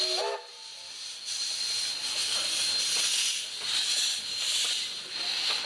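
Ww 644, a steam tank locomotive, hissing loudly as it pulls its train slowly away, steam escaping low around the running gear. A short rising pitched note sounds about half a second in, just before the hiss drops sharply; after that the hiss swells and eases in slow pulses.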